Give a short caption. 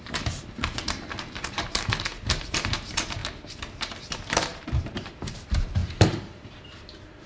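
Small screwdriver driving screws into the metal case of a network switch, a rapid run of light clicks and ticks. It comes in two bursts, one per screw.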